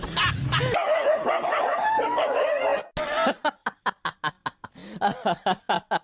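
Dog yelping and whining, then a run of short, evenly spaced cries at about five a second that cuts in suddenly about three seconds in.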